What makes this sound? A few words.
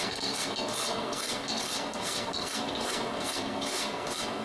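spray can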